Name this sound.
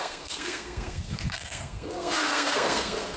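floor tile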